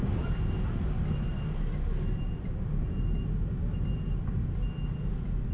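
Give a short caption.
An Iveco HGV's reversing alarm beeping as the truck backs up, a steady train of short beeps all on one high pitch, heard from inside the cab over the low rumble of the truck's diesel engine.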